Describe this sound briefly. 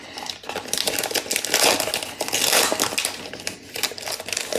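Foil wrapper of a Pokémon card booster pack crinkling in irregular bursts as it is pulled and torn open by hand.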